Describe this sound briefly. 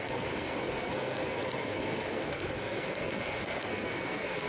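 Steady wind rush and road noise from a motorcycle riding along at speed, heard through a camera mounted on the bike.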